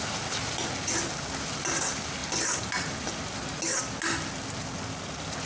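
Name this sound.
frying food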